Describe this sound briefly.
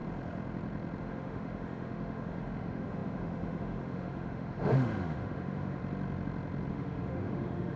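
Motorcycle engines idling in slow, stop-start traffic.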